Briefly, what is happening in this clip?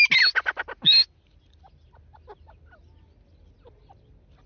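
Female grey francolin calling.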